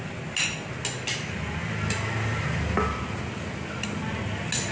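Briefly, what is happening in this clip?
Frozen banana slices dropping from a bowl into a glass blender jar: a dozen or so sharp, irregular clinks and knocks against the glass.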